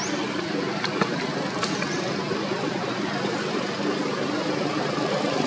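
Steady outdoor background din with a low hum like distant traffic. A few sharp clicks come about a second in, and short high chirps sound near the start and again about two seconds in.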